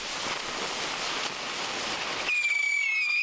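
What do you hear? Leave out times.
Whistling ground fireworks (chifladores) going off from a burning string.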